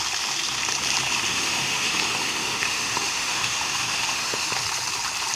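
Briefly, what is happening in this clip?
Jet of water from a homemade 12 V pump driven by a 775 DC motor, splashing onto a pond surface as a steady rushing hiss.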